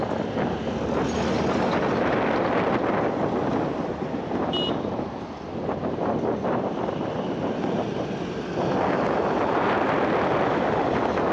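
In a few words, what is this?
traffic noise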